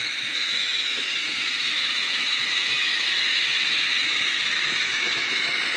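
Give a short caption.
Simulated wheel flange squeal from a Loksound 5 DCC sound decoder in a Hornby Sentinel shunter model.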